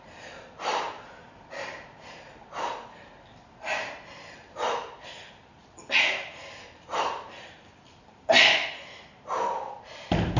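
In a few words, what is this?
breathing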